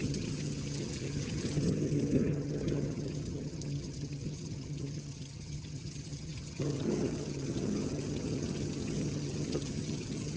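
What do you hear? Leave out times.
Thunderstorm: steady rain hissing under rolling low rumbles of thunder that swell several times.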